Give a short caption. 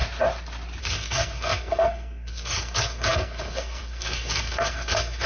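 Chef's knife slicing through napa cabbage and knocking on a wooden cutting board in a run of quick, uneven chops.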